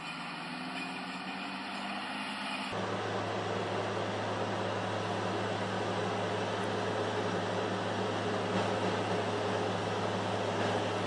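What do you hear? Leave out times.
Large farm tractors' diesel engines running.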